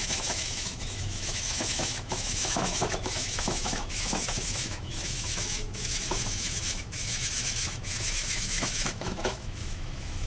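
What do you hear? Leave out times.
Steel wool scrubber rubbing back and forth over a soapy metal kitchen-chimney baffle filter, a rough scratchy scrubbing in quick strokes, with water sloshing in a plastic tub.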